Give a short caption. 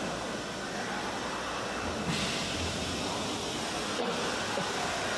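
Large wood CNC router (2040 model) running.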